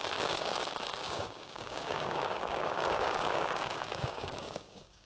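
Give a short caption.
Lavender-filled fabric doll rubbed and brushed against the ears of a binaural microphone, right up close.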